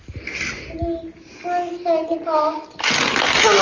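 A child speaking softly. About three seconds in, a loud, sudden rustling noise starts and runs on under the voice.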